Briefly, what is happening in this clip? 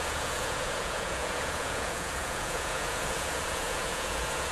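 CASE IH Ecolo-Tiger 870 disk ripper pulled through corn-stalk ground by a Steiger 370 HD tractor under load: a steady, dense noise of steel disks and shanks cutting through soil and stalks, over the tractor's running engine.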